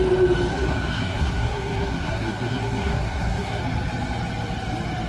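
JR East 209 series electric multiple unit at the platform: its traction motors and inverter give several whining tones that slowly fall in pitch over a low rumble, the sound of the train slowing to a stop.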